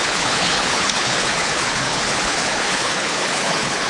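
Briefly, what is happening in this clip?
Waterfall and shallow rapids rushing over rock ledges: a steady hiss of running water.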